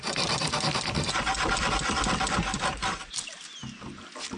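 A large knife sawing into a green sapling's trunk in quick, rasping back-and-forth strokes. It stops about three seconds in, leaving only a few faint knocks.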